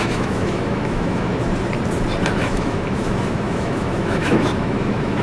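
A large cleaver slicing chilled, firm cooked beef brisket thinly on a wooden chopping block: soft cutting and rubbing, with a few light knocks of the blade on the board.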